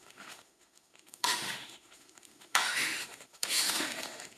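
Metal spoon stirring and scraping a thick spice paste around an aluminium wok, in a few separate strokes with sudden starts, the first about one and a half seconds in.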